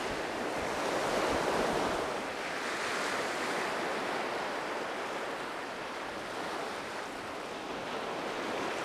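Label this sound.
train, surf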